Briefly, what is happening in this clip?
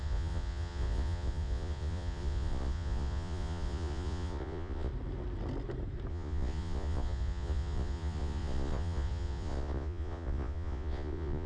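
Loud, steady wind noise buffeting the microphone, a dense low rumble with no clear tones or distinct events.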